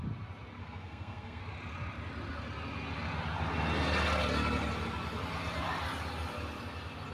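A motor vehicle passing by over a steady low hum. It grows louder to a peak about four seconds in, then fades.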